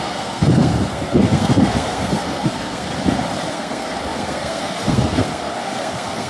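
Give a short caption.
Steady rush of churning water and wind as a large steamship car ferry backs into its slip.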